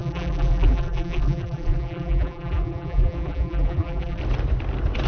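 Steady low wind rumble on the microphone of a camera carried on a moving touring bicycle, mixed with road noise.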